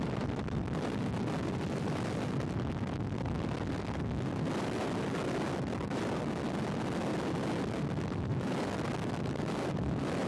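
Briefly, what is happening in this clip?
Sport motorcycle riding at speed: heavy wind rush buffeting a handheld phone's microphone over the engine's running noise.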